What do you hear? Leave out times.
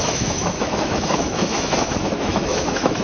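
A Class 37 diesel-hauled passenger train running on curving track, heard from an open coach window: steady rumble and clatter of the wheels on the rails.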